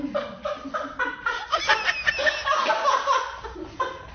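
People laughing hard in quick repeated bursts, dying down near the end.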